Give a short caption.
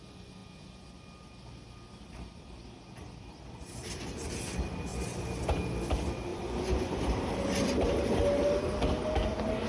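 Gakunan Railway electric train, a converted ex-Keio Inokashira Line car, moving along the track. Its wheels clatter over rail joints in quick sharp clicks, with a whine that rises steadily in pitch.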